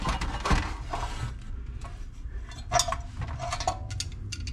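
Metal clinks and clatter as a lawn mower engine's cast oil sump cover is handled and set down on a steel workbench. Scraping and rustling come first, then a sharp clink about three seconds in and a quick run of clinks with a short ring near the end.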